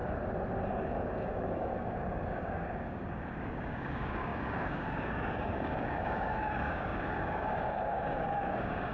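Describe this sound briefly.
Steady outdoor rumble of wind and road traffic.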